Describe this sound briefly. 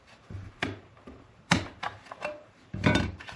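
A product box and its packaging handled and rummaged through: four or five short knocks.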